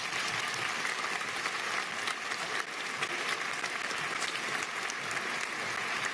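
Large audience applauding: dense, even clapping that starts right after the closing words and holds steady.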